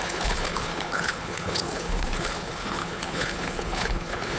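People chewing chickpea hummus crisps, a run of short, irregular crunches.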